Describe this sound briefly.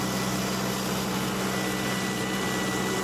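Mahindra Arjun 555 Power Plus tractor's diesel engine running steadily under load, pulling an 11-tine cultivator with both lift levers fully down, in first gear high range.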